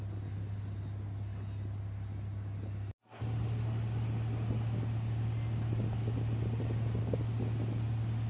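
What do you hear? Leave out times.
Steady low drone of a ship's diesel machinery heard from on deck.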